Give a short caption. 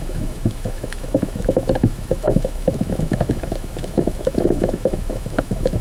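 Muffled underwater handling noise through an action camera's waterproof housing: irregular low knocks and clicks over a low rumble of moving water.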